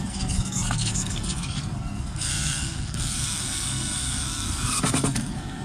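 Cordless electric screwdriver driving a door-trim screw. The motor runs in two stretches, from about two and a half seconds and again from about three seconds in, and ends in a quick run of ratcheting clicks about five seconds in.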